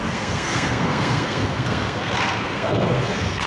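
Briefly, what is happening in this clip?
Ice hockey play in an indoor rink: skate blades scraping the ice, a handful of sharp knocks from sticks and puck, and players' voices, all echoing in the arena.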